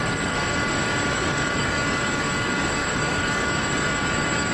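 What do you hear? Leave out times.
Electric motor and propeller of an FPV model plane heard through its onboard camera: a steady whine of several high tones over a rush of air, holding one pitch at a constant throttle.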